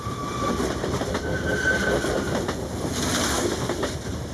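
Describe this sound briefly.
Rail King battery-powered toy train running along plastic track, its small motor and wheels making a steady, dense rattling clatter over the track joints.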